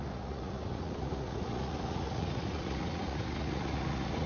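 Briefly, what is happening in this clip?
An SUV driving along the street: steady engine and tyre noise that grows slightly louder as it comes closer.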